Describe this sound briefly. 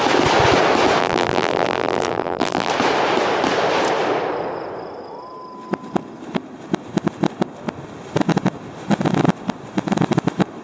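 Fireworks finale.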